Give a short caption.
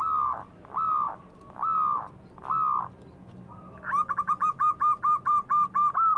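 Zebra dove (perkutut) cooing.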